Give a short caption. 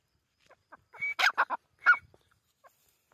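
Grey francolin (Irani teetar) giving short, sharp call notes, mostly in pairs.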